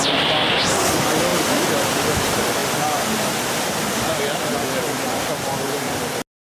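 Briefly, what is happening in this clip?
Steady rush of running water, as from a fountain or cascade, with indistinct voices of people talking under it.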